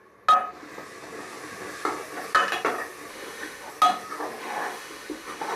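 Metal spoon stirring potatoes into frying masala in an aluminium pressure cooker. It scrapes and gives several sharp clanks against the pot, over a steady sizzle of frying.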